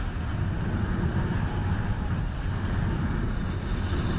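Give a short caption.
Wind rushing over a body-mounted action camera's microphone while a snowboard slides and scrapes steadily down packed snow.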